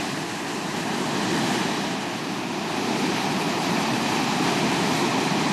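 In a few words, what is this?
surf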